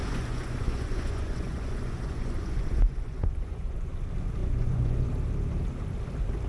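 Low steady rumble of a small boat under way on a river, with wind buffeting the microphone. A short sharp click comes about three seconds in.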